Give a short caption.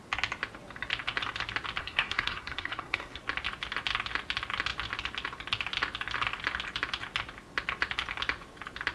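Steady, rapid typing on a Daji Seis Cinco 65% mechanical keyboard built with Greetech Brown tactile switches on an aluminium plate, foam in the case, and GMK Dracula keycaps, with a few brief pauses.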